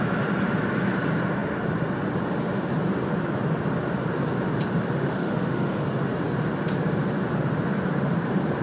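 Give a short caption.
Cabin running noise of a Series 100 Shinkansen train: a steady rumble of wheels on rail.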